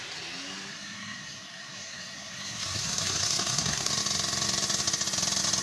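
Kartcross buggy engine revving, its pitch climbing about half a second in, then running louder and steadier from about two and a half seconds in.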